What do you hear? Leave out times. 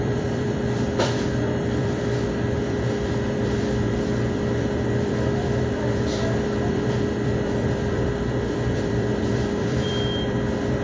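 Steady hum of an idling vehicle.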